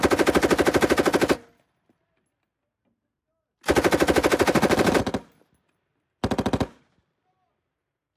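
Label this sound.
machine gun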